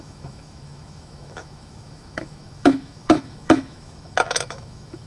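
Claw hammer striking the plastic rim of a metal paint can: three sharp knocks about half a second apart, then a few lighter clicks.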